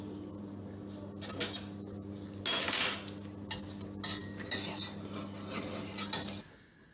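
A utensil clinking and scraping against a stainless steel saucepan as frying bacon and salami are stirred, a run of sharp clinks with a louder clatter about two seconds in. A steady low hum runs underneath and stops about six seconds in.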